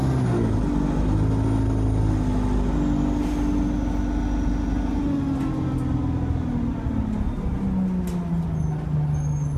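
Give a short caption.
Interior of an Alexander Dennis Enviro200 single-deck bus on the move: the engine and transmission drone rises in pitch as the bus accelerates, falls away as it slows.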